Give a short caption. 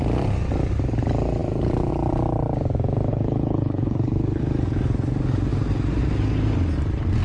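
A string of about ten ATVs (four-wheelers) passing one after another, their engines running and revving with shifting pitch.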